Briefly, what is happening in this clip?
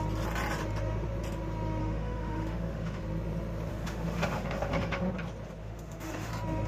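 Diesel engines of a Swaraj 744 FE tractor and a JCB backhoe loader running steadily, with a wavering whine coming and going as the backhoe works.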